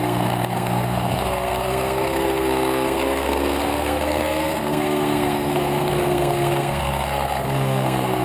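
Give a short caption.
Ducati 848 Evo Corse's V-twin engine running hard at track speed, its pitch climbing under acceleration and falling again and again.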